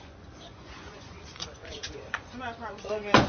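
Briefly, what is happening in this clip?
Indistinct voices talking inside a van.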